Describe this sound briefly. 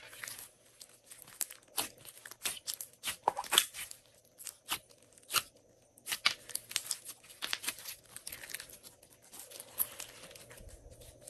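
Glossy slime being squished, pressed and stretched by hand, giving many short, sticky clicks and crackling pops at an irregular pace.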